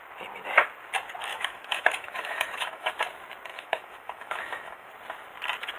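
Small plastic parts of a Robi 2 robot kit's ear clicking and tapping as they are handled and fitted together by hand: irregular light clicks, the sharpest about half a second in.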